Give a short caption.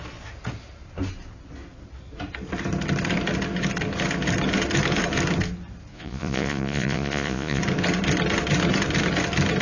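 Singer 111W152 walking-foot, triple compound feed industrial sewing machine stitching through leather: a few clicks.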